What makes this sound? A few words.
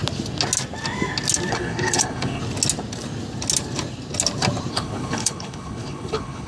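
ratchet wrench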